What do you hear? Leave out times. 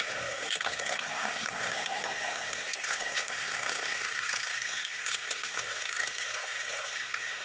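Workshop handling of a steel frame: light clicks and taps over a faint steady whine.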